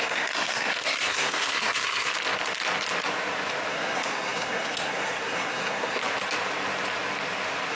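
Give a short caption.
Kitchen handling sounds: a plastic zip-top bag crinkling as food is put in and worked, with small clinks of utensils and dishes over a steady low hum.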